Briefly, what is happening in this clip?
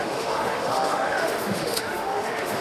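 Clay casino chips clicking against each other as a hand shuffles and handles a stack on the felt, with sharp clicks coming irregularly throughout. Faint voices chattering in the background.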